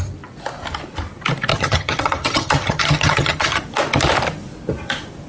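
Laptop keyboard being typed on: a few scattered keystrokes, then a fast run of typing lasting about three seconds, then a couple of last taps, as a web address is typed into a browser.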